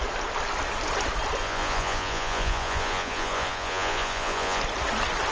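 Shallow creek rushing steadily over rocks and boulders, with a low rumble underneath.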